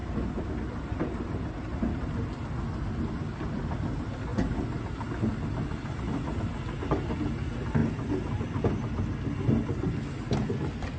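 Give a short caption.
Mitsubishi escalator running, heard from on board: a steady low rumble of the moving steps and drive.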